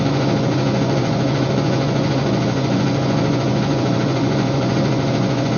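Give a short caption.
Siemens Siwamat IQ 716 washing machine running with a steady, even motor hum and a light regular pulsing.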